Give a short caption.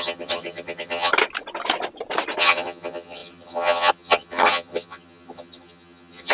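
Scattered light knocks, taps and short scrapes as shelf brackets are set down and shifted on a wooden plank panel.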